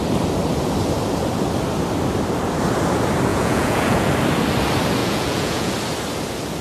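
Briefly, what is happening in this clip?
Pacific Ocean surf breaking and washing up the beach.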